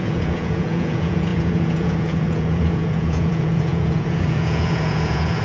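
Heavy goods truck's diesel engine running steadily on the road, a constant low drone with road noise, heard from inside the cab. A faint high whine joins about four and a half seconds in.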